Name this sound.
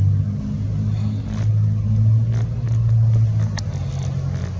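machine hum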